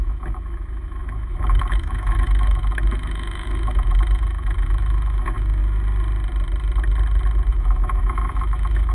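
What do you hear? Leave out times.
Steady low rumble and wash of a sport-fishing boat running on the open sea.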